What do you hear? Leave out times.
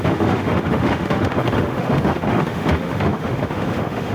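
Wind buffeting the microphone of a moving motorcycle, a loud steady rush, with the bike's running engine underneath.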